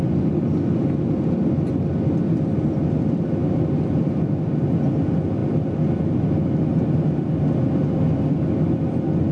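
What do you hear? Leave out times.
Jet airliner cabin noise at altitude: a steady low rush of engines and airflow, with a faint steady tone running through it.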